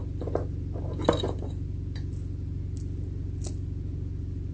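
A few faint, scattered clicks of tiny plastic Sylvanian Families mugs being unhooked from a miniature toy kitchen dresser, over a steady low hum.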